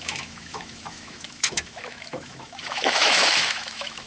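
Water lapping around a small fishing boat, with a sharp knock about one and a half seconds in and a short splashing rush about three seconds in.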